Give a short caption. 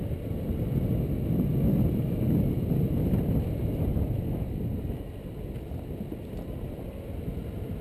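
Nissan Navara D22 4x4 driving slowly along a dirt bush track, heard from an externally mounted camera.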